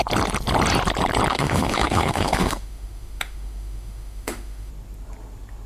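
Clear ice crackling and crunching densely for about three and a half seconds, cutting off suddenly, followed by two sharp clicks about a second apart, like fingernail taps on hollow ice blocks.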